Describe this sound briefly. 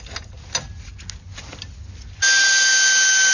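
Hand ratchet wrench clicking in short runs as the brake caliper and caliper bracket bolts are worked loose, with metal tool knocks.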